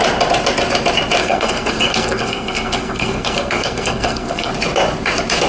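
Many quick, irregular small clicks and ticks of a hex driver turning out a screw from a plastic speaker base plate.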